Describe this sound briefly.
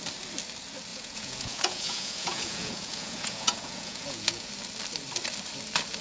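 Chicken sizzling on a hot grill grate over open flames, a steady hiss.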